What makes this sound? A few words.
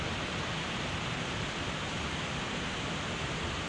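waterfall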